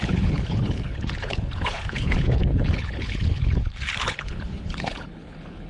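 Muddy shallow water splashing and sloshing as hands dig through the bottom sediment, in a run of repeated splashes that die down about a second before the end. Wind rumbles on the microphone underneath.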